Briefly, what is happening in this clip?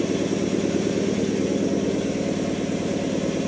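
Emglo twin-head piston air compressor running steadily with a rapid, even pulse.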